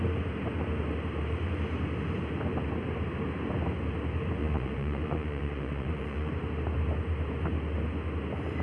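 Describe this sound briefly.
Passenger train running through a tunnel, heard from an open coach doorway: a loud, steady rumble of wheels on rail.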